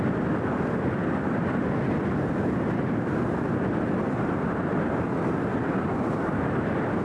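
Steady rushing noise of wind on the microphone and a motorboat running under way, even in level with no distinct engine note.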